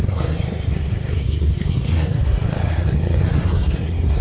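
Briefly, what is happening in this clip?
Outdoor ambience.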